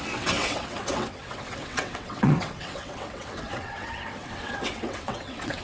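A group of pigs feeding at a trough, chomping and slurping, while feed is tipped in from a bucket at the start. One short, loud grunt stands out about two and a half seconds in.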